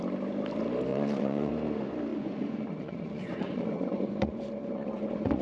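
Small boat motor running. Its pitch rises and falls over a couple of seconds, then holds steady. Two sharp knocks come near the end.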